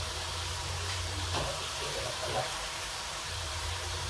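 Shrimp and chicken livers sizzling steadily in a wok, with a few faint ticks and a low hum underneath.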